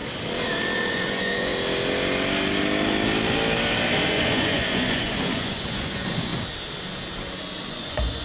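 Motorcycle engine revving up over a few seconds and then easing off, with two short thumps near the end.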